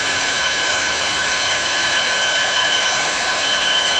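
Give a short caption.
Electric rotary polisher with a felt pad running steadily against car windshield glass: a motor whine whose pitch wanders slightly as the pad works the glass.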